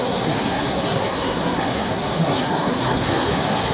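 Class 466 two-car electric multiple unit approaching on the track: a steady rushing noise of wheels on rails that grows slightly louder.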